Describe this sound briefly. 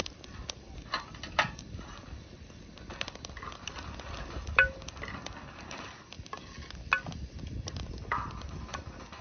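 Open wood fire crackling under a pot, with scattered sharp snaps and pops. Light knocks and scrapes of a wooden spoon stirring in a glazed ceramic pot come and go among them.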